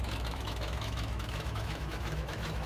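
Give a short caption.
Wind buffeting the microphone, a loud, steady low rumble from a 25 to 30 mph breeze.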